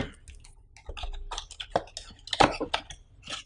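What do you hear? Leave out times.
Close-miked handling of a cardboard box and its packing: the box set down and tapped on the table, cardboard flaps opening, and tissue paper and paper cards crinkling, in scattered short bursts of clicks and rustles.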